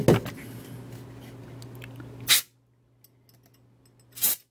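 Short blasts of canned compressed air through a straw nozzle, blowing dust off a radio circuit board: one hiss about halfway through and another near the end.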